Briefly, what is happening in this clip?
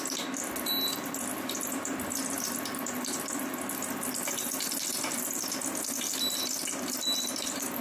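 Hot ghee sizzling and crackling steadily in an enamel saucepan on an induction cooktop, with a steady low hum underneath.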